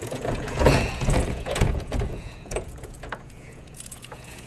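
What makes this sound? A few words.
fishing gear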